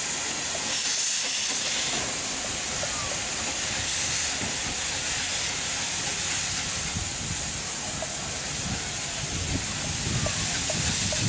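Small narrow-gauge steam locomotive hissing steadily, with a louder burst of steam about half a second in. In the last few seconds the hiss grows and low chuffs come in as steam blows from the open cylinder drain cocks while it moves.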